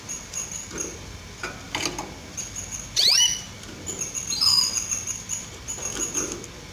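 Three-day-old canary chicks begging in the nest with many faint, very high peeps. A loud chirp that sweeps sharply downward in pitch comes about two and a half seconds in, followed by a shorter falling call a second later.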